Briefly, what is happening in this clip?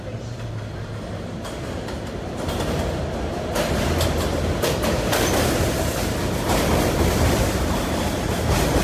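New York City subway F train of R160 cars pulling into an elevated station and rolling along the platform.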